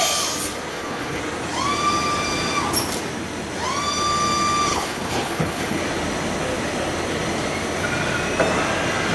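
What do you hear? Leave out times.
1991 Maho MH 600 E2 CNC milling machine running.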